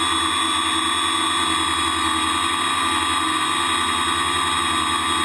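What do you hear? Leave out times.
ArduCopter multirotor's electric motors and propellers whining steadily in a hover, heard from the camera on board the craft.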